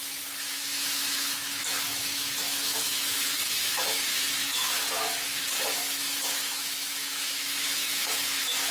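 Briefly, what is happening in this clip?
Boiled kabuli chickpeas and diced potatoes sizzling in spiced oil in a metal kadai as a metal spatula stirs them, scraping and tapping against the pan at irregular moments. A steady low hum runs underneath.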